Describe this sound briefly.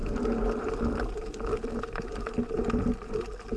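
Water sound heard by a camera underwater: muffled sloshing and bubbling from the diver's movement, with many small clicks throughout.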